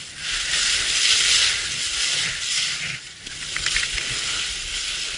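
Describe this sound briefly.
Skis scraping and carving on hard-packed snow on a downhill run, a hiss that swells and fades with each turn.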